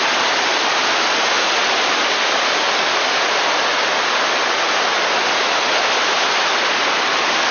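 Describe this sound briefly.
Mountain stream cascading over granite boulders.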